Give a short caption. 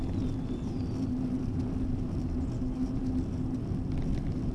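Mountain bike rolling along a gravel and paved trail road: loud, steady wind rumble on the camera microphone mixed with tyre noise, over a steady hum and occasional small clicks.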